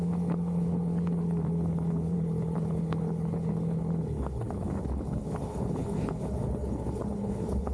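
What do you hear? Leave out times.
Honda CBR250R single-cylinder motorcycle engine running on the move.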